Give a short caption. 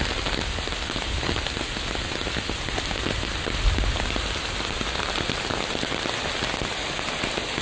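Steady rain falling: an even hiss of rainfall dotted with many small, sharp drop hits.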